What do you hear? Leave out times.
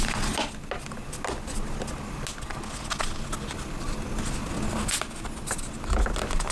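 Two-piece Spigen Neo Hybrid phone case being handled and pried apart: irregular sharp plastic clicks and short scrapes as the rigid bumper frame is worked off the soft inner case.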